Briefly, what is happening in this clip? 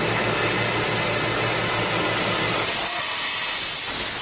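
Small benchtop wood lathe running, with abrasive paper held against the spinning mahogany handle: a steady motor hum under the hiss of sanding.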